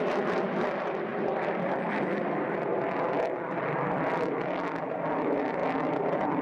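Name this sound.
jet engine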